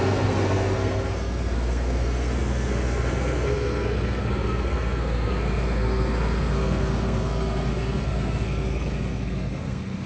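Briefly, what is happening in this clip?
Tractor engines running steadily under load, driving silage baggers as chopped triticale is unloaded into them.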